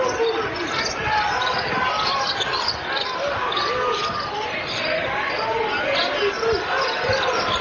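A basketball being dribbled on a hardwood court, with short sneaker squeaks, over the steady noise of an arena crowd.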